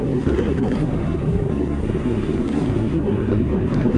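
Steady low drone of a small tour boat's engine running under way, mixed with wind rumbling on the microphone.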